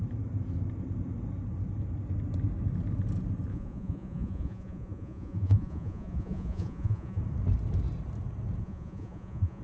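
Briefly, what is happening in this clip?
A car driving, heard from inside the cabin: a steady low rumble of engine and tyres on the road.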